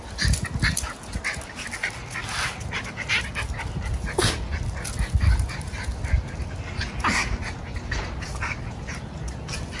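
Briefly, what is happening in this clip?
Miniature Schnauzer puppy whimpering and panting in scattered short, high squeaks.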